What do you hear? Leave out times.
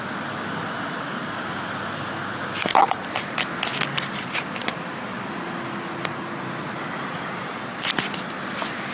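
Handling noise from a phone held in the hand: a steady low hiss broken by a few sharp knocks and rubs.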